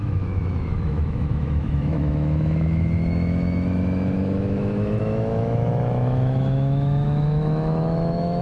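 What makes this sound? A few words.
motorcycle engine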